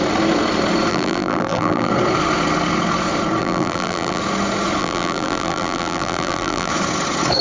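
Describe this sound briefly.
Benchtop drill press running as its bit drills holes into a coconut shell half, the motor sound rising and falling as the bit bites into the shell.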